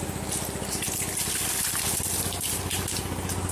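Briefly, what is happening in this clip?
A steady low motor drone runs throughout, with scattered crackles, splashes and squelches as hands dig through wet mud and shallow water.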